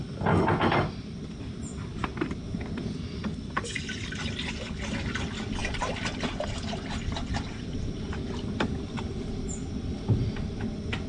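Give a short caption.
Water running.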